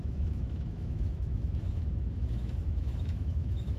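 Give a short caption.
Steady low rumble inside the cabin of an Air France Boeing 787 Dreamliner as the airliner moves on the ground, engine and airframe noise heard through the cabin.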